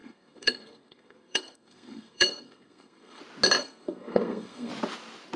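Metal spoon clinking against a bowl four times while scooping food, each clink ringing briefly. Softer rustling follows in the last couple of seconds.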